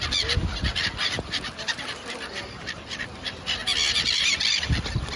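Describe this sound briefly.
A flock of gulls calling, many short squawks overlapping, with a low rumble now and then.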